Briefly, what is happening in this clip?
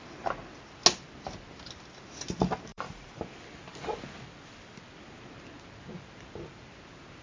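Sparse, faint clicks and taps of silver-plated copper wire and small hand tools being handled.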